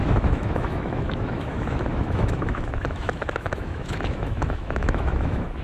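Wind buffeting the microphone on a small boat at sea, with a run of short clicks and rustles as a nylon gillnet is hauled in by hand.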